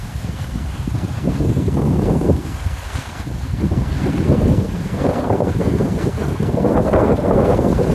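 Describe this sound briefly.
Wind rushing over a phone's microphone while skiing downhill, mixed with the sound of skis sliding on snow.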